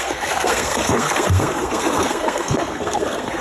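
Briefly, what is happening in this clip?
Shallow creek water running over rocks, with irregular splashes and knocks of footsteps wading through it.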